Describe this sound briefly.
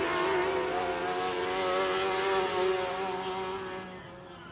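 Jr Sportsman dirt-track race cars' engines revving under racing, pitch rising and falling as they work through the turns.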